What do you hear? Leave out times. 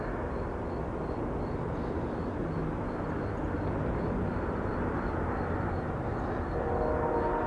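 Diesel locomotive of a FrontRunner MP36PH-3C, its EMD 16-645 prime mover running under power as it pulls a bilevel commuter train, a steady rumble.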